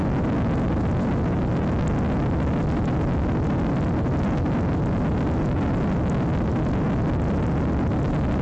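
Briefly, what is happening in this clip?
Steady, loud jet-airliner cabin noise of a Boeing 767-300 climbing out after takeoff: an even, deep rumble of engines and rushing air, with no change in pitch.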